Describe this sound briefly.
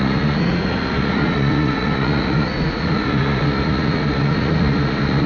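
Syma X5C quadcopter's four small electric motors and propellers whining steadily in flight, heard from the drone's own camera.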